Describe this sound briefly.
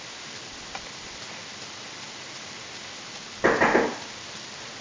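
Loud, steady hiss of a low-quality camera's recording noise.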